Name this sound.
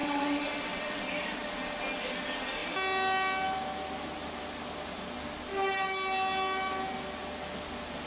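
train horn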